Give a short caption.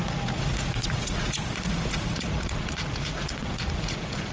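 Kittens suckling at their nursing mother cat.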